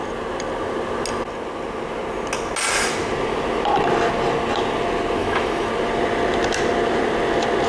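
Metal clicks and clinks of an Allen key and the resin printer's metal build plate being handled and fitted onto the Z-axis arm, with a louder scraping clatter about three seconds in and scattered knocks after it.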